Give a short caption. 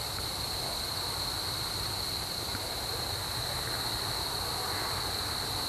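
A chorus of crickets chirring steadily, a faint, unbroken high-pitched trill.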